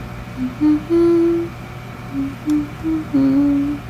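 A young woman humming a short tune of about seven notes, two of them held longer.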